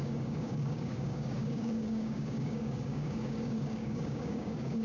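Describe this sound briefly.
Kobe Electric Railway electric train running at a steady speed, heard from on board: a loud, even hum of traction motors and wheels on rail with a few held low tones, unchanging throughout.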